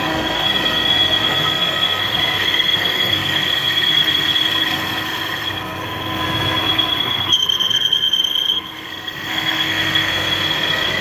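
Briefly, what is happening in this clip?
Mazak CNC lathe turning a crankshaft: the spindle and cut run steadily with a high-pitched whine over machine noise.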